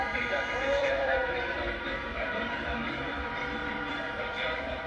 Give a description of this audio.
Cortèges de voitures pour soutenir un candidat aux municipales CILAOS